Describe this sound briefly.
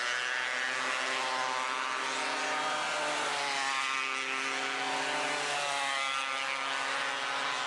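270cc micro sprint car engines running on the track, their pitch rising and falling as the cars pass.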